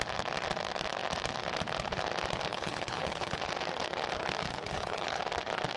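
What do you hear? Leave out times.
Large aerial fireworks barrage: rapid, overlapping shell bursts and crackling that run on without a pause.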